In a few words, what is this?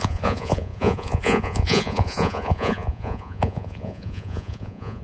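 dog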